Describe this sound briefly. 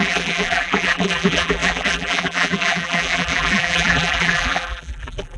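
Shovel scraping and clinking in wash gravel and tipping it onto a half-inch classifier screen.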